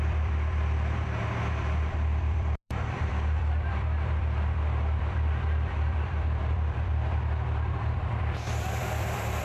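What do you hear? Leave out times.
Fishing trawler's engine running with a steady, loud low drone.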